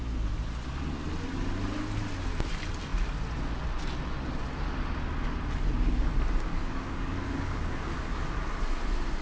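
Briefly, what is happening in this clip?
Car driving in heavy rain, heard from inside the cabin: a steady engine and road rumble with tyres hissing on the wet road and rain on the windscreen.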